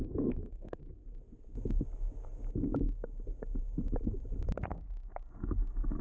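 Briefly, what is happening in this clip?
Muffled sound through a submerged camera's microphone: a steady low rumble with irregular knocks and gurgles.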